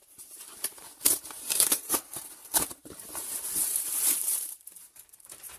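Packaging crinkling and rustling as a darkroom changing bag in a clear plastic wrapper is handled out of its paper mailer, with several sharp crackles in the first three seconds, then a steadier rustle that fades near the end.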